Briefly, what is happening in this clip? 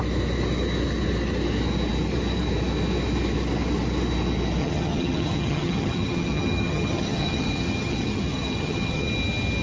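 Steady machinery hum of an Airbus A320's systems running on the ground.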